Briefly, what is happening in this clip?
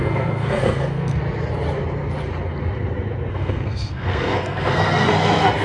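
Team Corally Kagama RC monster truck on a 4S battery driving over asphalt: its electric motor whine rises and falls with the throttle, along with tyre noise.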